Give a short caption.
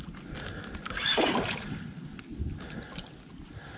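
Hooked chub thrashing at the water's surface on a spinning line.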